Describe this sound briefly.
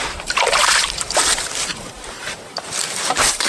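Water trickling and sloshing from a garden hose into a plastic bucket, with scattered knocks and clicks from outdoor work.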